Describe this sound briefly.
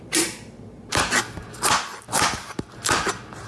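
Kitchen food-prep sounds with no speech: a metal steamer basket clanking as it is handled on a rice cooker, and a knife chopping red onion on a wooden cutting board. The sharp knocks come in irregular runs.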